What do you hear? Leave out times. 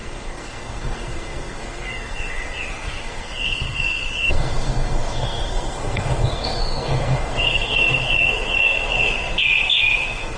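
Woodland birdsong.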